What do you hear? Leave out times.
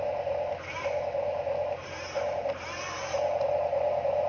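Remote-control toy excavator's small electric gear motors whining as the boom and bucket move. The whine breaks off and changes pitch several times as one motion stops and another starts.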